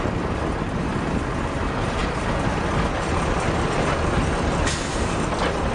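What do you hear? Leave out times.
Case 4-390 four-cylinder diesel engine of a 1989 Case 480E backhoe loader running steadily while the backhoe hydraulics lower the stabilizer legs and swing out the boom and bucket.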